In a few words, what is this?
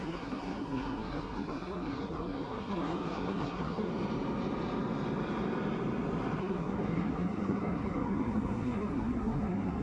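surf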